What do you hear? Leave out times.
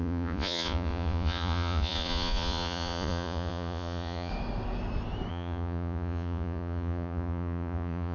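A battery-electric RC drag truck's motor whines as it makes a speed run on a 3S battery.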